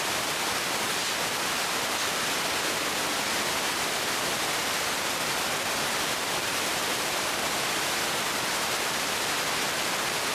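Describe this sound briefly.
Steady, even hiss that does not change, like a fan or white-noise machine.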